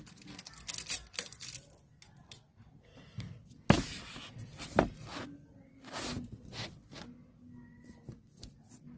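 Handling noise: light clicks and rustles from hands moving things about, with two sharp knocks about three and a half and four and a half seconds in, the first the loudest.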